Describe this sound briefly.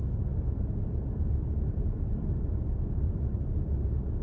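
Car cruising at highway speed, heard from inside the cabin: a steady low rumble of tyres on the road and the running engine.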